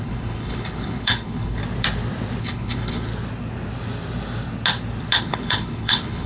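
Copper-capped billet striking the edge of a stone preform in flintknapping, making sharp stone-on-copper clicks. There are two single strikes, a few faint taps, then a quick run of about six strikes near the end as small blending flakes are knocked off the edge.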